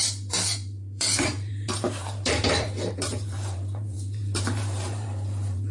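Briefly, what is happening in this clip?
Stainless-steel ladle knocking and clinking against steel pots.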